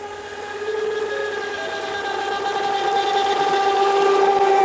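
Radio-controlled speedboat's motor whining at full speed across the water. Its pitch jumps up right at the start, then holds steady while it grows louder.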